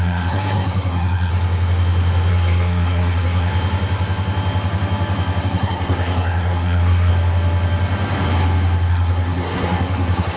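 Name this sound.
freight train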